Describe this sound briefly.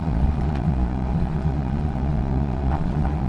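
Jet airliner taxiing, heard from inside the cabin: a steady low rumble and hum from the engines at low power and the cabin air, with a couple of faint clicks.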